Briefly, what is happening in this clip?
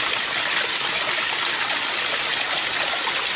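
Steady rushing noise of flowing water, even throughout.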